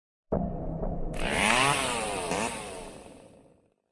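Chainsaw revving, its pitch rising and falling twice. It starts suddenly and fades away.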